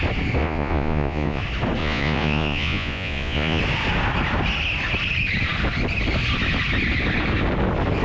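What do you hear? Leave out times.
Go-kart driven hard, heard from on board: a steady motor and tyre rumble.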